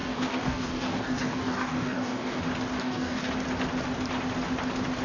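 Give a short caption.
Steady rain falling, an even hiss with scattered individual drops pattering, and a steady low tone held underneath it.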